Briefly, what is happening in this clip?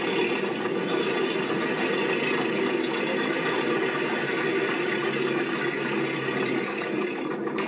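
A steady mechanical running noise with a rattle, unchanging in level.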